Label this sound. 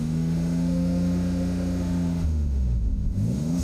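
car engine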